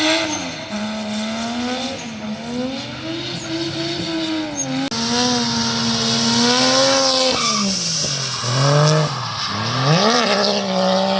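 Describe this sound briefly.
Drift cars' engines revving hard, the pitch rising and falling again and again as the throttle is worked through slides, with tyre squeal.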